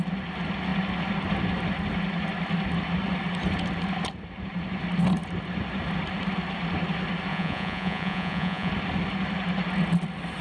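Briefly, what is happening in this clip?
Wind buffeting a handlebar-mounted camera's microphone and road-bike tyres running on asphalt, a steady noise with a low hum under it. A few brief knocks from the bike.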